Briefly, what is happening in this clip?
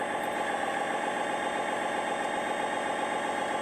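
Scale RC hydraulic machines running: a steady simulated diesel engine sound.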